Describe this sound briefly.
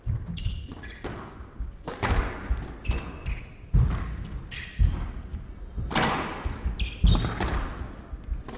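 Squash rally.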